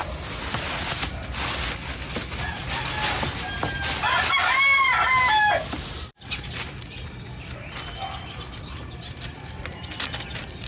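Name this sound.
rooster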